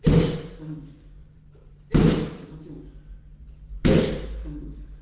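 Bare-legged right kicks smacking into a padded Blitz kick shield: three loud smacks about two seconds apart, each dying away over about half a second.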